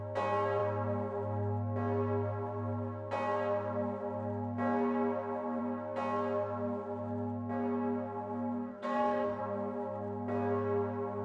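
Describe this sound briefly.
Large swinging bronze church bell, the Pfundner-cast Stephanusglocke tuned to g°, ringing close-up inside its belfry.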